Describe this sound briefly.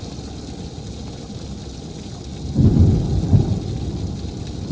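Heavy rain pouring steadily.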